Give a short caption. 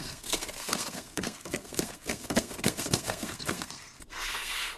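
French bulldog worrying a cardboard box in its mouth: a quick, uneven run of cardboard crinkles, scrapes and knocks, mixed with the dog's noisy snuffling breath.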